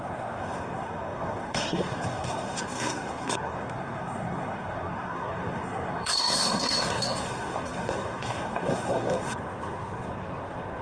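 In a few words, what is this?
disc golf basket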